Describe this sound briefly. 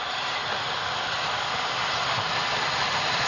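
Flying Scotsman, a three-cylinder LNER A3 Pacific steam locomotive, passing close by with its train.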